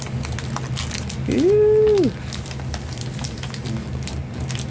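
Crinkling and crackling of a small plastic toy wrapper handled in the fingers as a Shopkins mini pack is unwrapped. About one and a half seconds in, a short pitched vocal note rises, holds for under a second and falls, louder than the crinkling.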